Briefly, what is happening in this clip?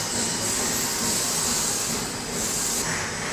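UV gel printer running: a steady rushing hiss of machine noise, with a higher hiss that swells and fades several times.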